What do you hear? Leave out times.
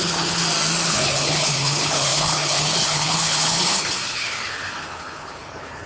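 Modified International Harvester pulling tractor's diesel engine running flat out under load as it drags the sled, with a high whine over the engine note.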